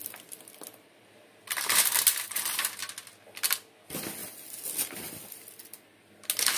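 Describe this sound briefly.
Chunky bark orchid substrate scooped by hand and dropped and pressed into thin plastic cups.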